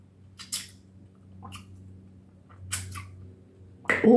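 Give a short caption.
Close-up mouth sounds of a person eating.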